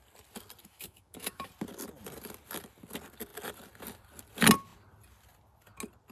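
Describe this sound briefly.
Metal pieces being handled: scattered light clinks, taps and scrapes.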